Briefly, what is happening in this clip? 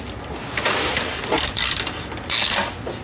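Hand ratchet wrench clicking in three short runs as exhaust flange bolts are tightened by hand rather than with a power tool.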